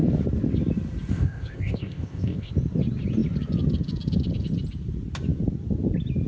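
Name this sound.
golf shot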